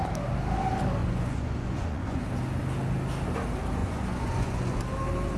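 A steady low mechanical hum from a running machine, engine-like, with a faint higher whine over it.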